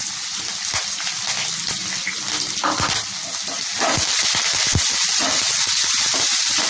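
Chopped onion and curry leaves frying in a hot oil tempering in a kadai, sizzling steadily, with a spoon stirring and scraping the pan. The sizzle grows louder about three and a half seconds in.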